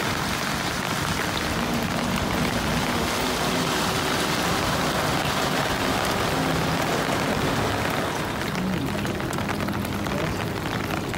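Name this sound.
rain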